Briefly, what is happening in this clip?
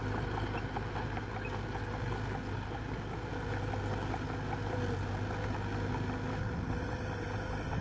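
Diesel engine of a Mitsubishi BD2G small crawler bulldozer running steadily under load as it pushes dirt and rock with its blade.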